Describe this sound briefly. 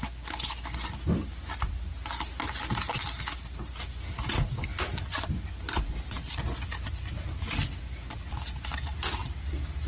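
Baseball cards being sorted by hand.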